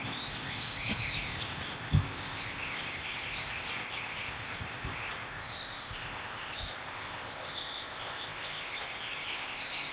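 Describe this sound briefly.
Outdoor ambience of small birds chirping: many short, very high, downward chirps at irregular intervals.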